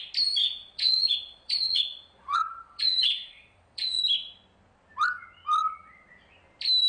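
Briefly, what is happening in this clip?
White-rumped shama singing loudly.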